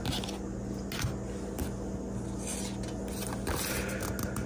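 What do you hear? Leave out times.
Pokémon trading cards being flipped through by hand: a scattering of faint, irregular clicks and soft slides as each card's edge snaps past the next, over a low steady hum.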